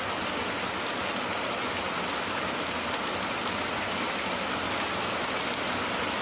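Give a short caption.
Steady rain falling, an even, unbroken hiss of water with no change in strength.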